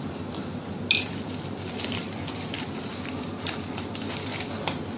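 Metal hand tools clinking lightly as they are handled and laid out on the floor, with one sharper clink about a second in.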